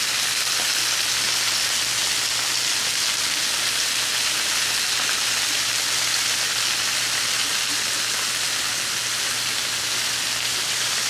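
Paper-thin shaved ribeye frying in olive oil on a Blackstone flat-top steel griddle: a steady, even sizzle.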